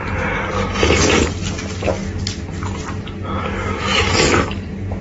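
A person slurping spoonfuls of crab and corn soup off a plastic spoon, two slurps about a second and about four seconds in.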